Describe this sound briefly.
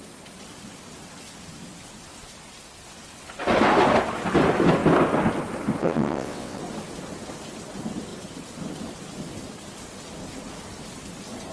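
Steady heavy rain with thunder.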